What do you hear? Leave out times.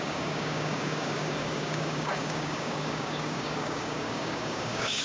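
Kintetsu 8600 series electric train departing.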